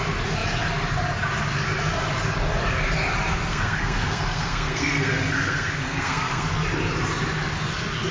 Feeling the remoteness in the underground mine. We are far from everything and deeply underground. Water is falling in the tunnel in a distant and melancholic constant rain.